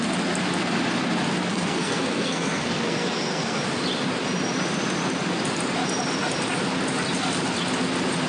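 Dogs playing, giving a few short, faint vocalisations over a steady background hum.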